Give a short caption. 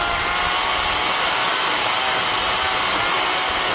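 Parkside PKSA 40-Li A1 dual-battery cordless chainsaw cutting through a thick, knotty log, its electric motor whining steadily under load on the smaller 2 Ah batteries.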